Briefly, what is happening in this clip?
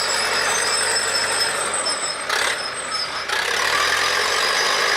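Hanomag crawler loader driving and turning on its steel tracks: the engine runs steadily under a continuous high squeal from the track running gear.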